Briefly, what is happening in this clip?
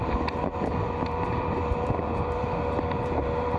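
A speedboat's outboard motor running steadily at cruising speed, a constant drone over the rush of water and wind.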